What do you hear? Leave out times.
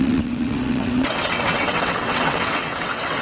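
Case CX225SR excavator's Isuzu diesel engine and hydraulics running with a steady drone that steps slightly in pitch.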